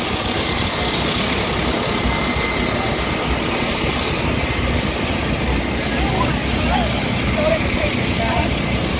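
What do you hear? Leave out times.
Steady outdoor rumble with people's voices talking in the background.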